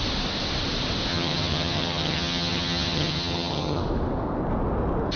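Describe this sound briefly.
Loud, steady rush of whitewater rapids close around a kayak, heard from a camera just above the water, with spray splashing over the microphone.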